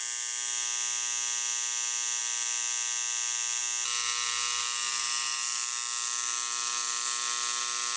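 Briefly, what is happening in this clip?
Dremel electric engraver buzzing steadily as its tip vibrates.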